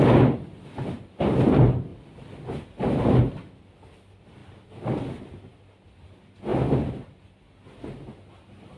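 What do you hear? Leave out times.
Bedding fabric rustling and flapping in a run of irregular bursts as a comforter is shaken and worked into its cover.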